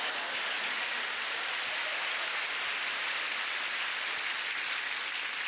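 Studio audience applauding and laughing.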